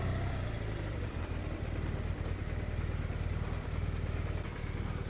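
BMW R1200RT's boxer-twin engine running steadily at low revs as the motorcycle rolls slowly.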